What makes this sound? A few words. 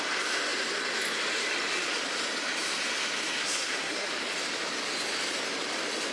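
freight train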